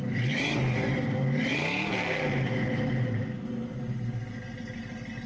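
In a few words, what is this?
car engine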